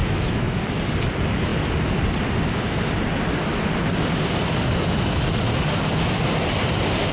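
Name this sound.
wind noise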